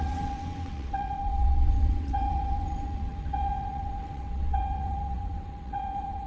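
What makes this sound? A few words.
car chime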